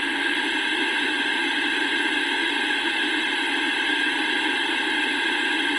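Steady hiss of television static from an old set showing no picture.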